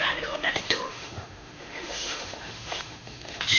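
Boys whispering close to the microphone.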